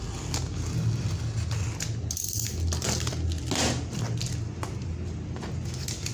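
Cardboard shipping box being opened by hand: packing tape slit with a utility knife and torn, the cardboard flaps scraping and crinkling, with several sharp tearing sounds a couple of seconds in.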